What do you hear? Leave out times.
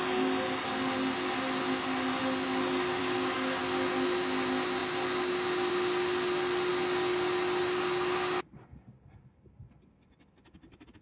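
Cordless drill running steadily, spinning a steel rod against an abrasive stone.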